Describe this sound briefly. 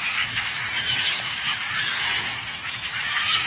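A large flock of birds calling from the pine treetops: a steady chorus of many short, overlapping chirps and whistles.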